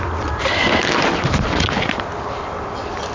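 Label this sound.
plastic sheeting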